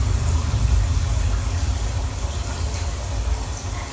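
A film soundtrack played loud through a home-theater system, a Marantz SR8015 receiver driving a Tonewinner AD-8300 power amplifier: a deep, heavy rumble with a steady hiss above it, as from a fire or explosion effect.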